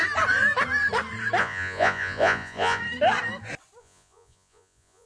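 Loud, rhythmic laughter in a run of 'ha-ha-ha' pulses, about two a second, that cuts off abruptly about three and a half seconds in. Faint short chirps follow.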